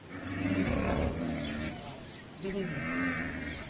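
Greater one-horned rhinoceroses calling while facing off: two faint, drawn-out calls, the first about a second and a half long and the second about a second.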